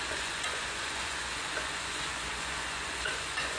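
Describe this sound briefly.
Diced peaches simmering in sugar and water in a saucepan, sizzling steadily as the liquid cooks off, with light taps of a spatula against the pan as they are stirred.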